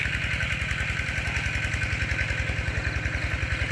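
Small engine driving the water pump that drains the pond, running steadily at an even beat of about a dozen pulses a second.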